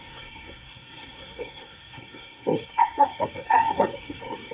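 Newborn piglets at the sow's teats giving a quick run of short squeaks and squeals in the second half, the loudest a little past the middle. A steady chirring of crickets runs underneath.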